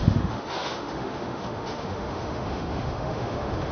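Footsteps: a couple of low thuds and a brief scuff in the first second, then steady outdoor background noise.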